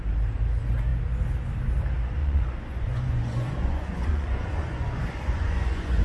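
Street ambience dominated by a low, steady rumble of road traffic.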